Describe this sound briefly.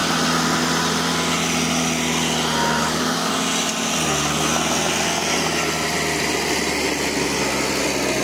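Diesel engine of an earthmoving machine running steadily.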